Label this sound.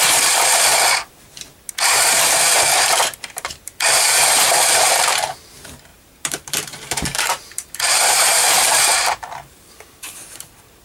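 toy track motor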